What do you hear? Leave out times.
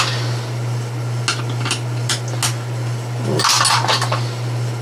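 Metal clicks and clinks as a turning tool and the tool post on a Proxxon FD 150/E mini lathe's cross slide are handled.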